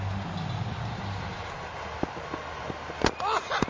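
A cricket ball hitting the stumps with a sharp crack about three seconds in, as the batsman is bowled, with a second smaller crack a moment later. Fielders shout in celebration over the faint ambient noise of the ground.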